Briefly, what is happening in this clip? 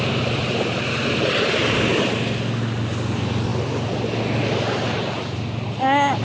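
Small waves breaking and washing up on a sandy beach, a steady surf sound, with brief voices now and then.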